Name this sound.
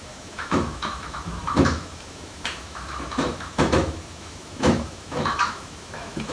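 handling noise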